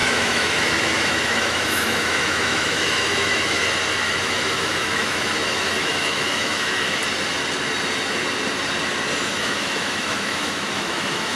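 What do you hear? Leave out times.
Amtrak passenger cars rolling past on the rails, with a thin high-pitched wheel squeal over the steady rumble.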